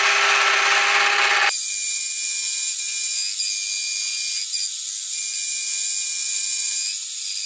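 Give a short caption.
Milling machine spindle driving a small slitting-saw disc cutter through a finned aluminium radiator.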